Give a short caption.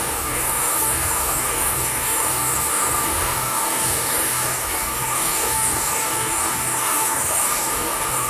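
River ferry's engine running steadily, a low even throb with a steady whine, over a constant hiss of wind and water rushing past the boat.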